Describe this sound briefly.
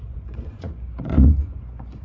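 Metal twist latch on a wooden chicken coop panel being turned by hand: scattered clicks and knocks.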